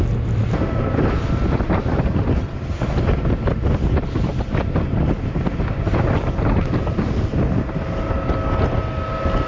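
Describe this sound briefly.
Outboard-powered boat running at speed through rough, choppy water: the motor's steady drone, the hull knocking and splashing through the waves, and heavy wind on the microphone.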